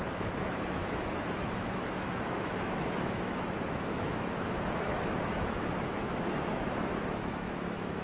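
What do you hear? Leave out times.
Small sea waves breaking and washing up a flat sandy shore.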